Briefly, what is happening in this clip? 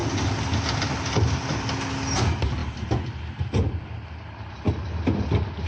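Mack MRU McNeilus rear-loader garbage truck running at the curb.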